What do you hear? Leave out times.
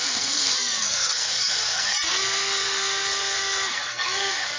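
Huina 580 RC excavator's electric motors whining as the arm and bucket dig.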